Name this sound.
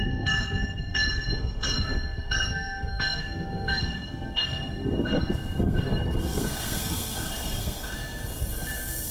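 railroad bell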